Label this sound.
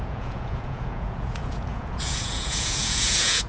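propane hose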